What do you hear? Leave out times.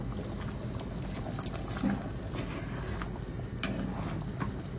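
Thick jjajang (black bean) sauce bubbling in a frying pan while it is stirred with a wooden spatula and thickened with starch. A steady simmering hiss with small scattered pops and clicks.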